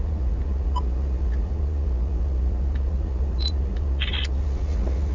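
Car engine idling, a steady low rumble heard from inside the cabin, with a few faint clicks and a brief hiss about three and a half seconds in.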